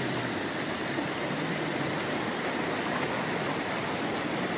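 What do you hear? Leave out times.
Steady rushing of a flowing stream.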